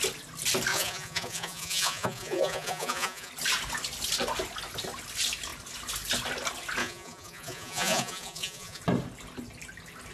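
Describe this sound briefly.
Water scooped from a plastic bucket with a mug and poured over a dog's wet coat, in repeated irregular splashes while the dog is rinsed during its bath.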